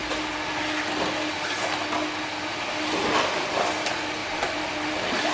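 GN-F02 two-flap hot melt box sealing machine running: a steady motor hum and whir, with several short light knocks as small cardboard boxes are pushed through and their flaps folded.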